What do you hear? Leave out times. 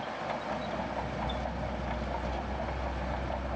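Shantui DH17C2 crawler bulldozer working.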